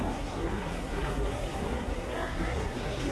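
Indistinct voices of people nearby over a steady low rumble while riding a station escalator.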